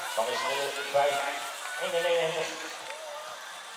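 A male announcer speaking Dutch in short phrases over a public-address loudspeaker, with steady outdoor background noise.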